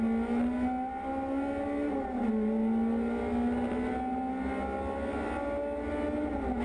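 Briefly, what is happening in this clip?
Touring car engine heard from inside the race car's cockpit at racing speed, its note climbing and falling with throttle and gear changes.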